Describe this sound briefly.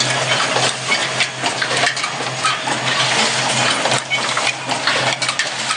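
Pneumatic micro switch automatic assembly machine running: rapid, irregular metallic clicking and clinking over a steady low hum.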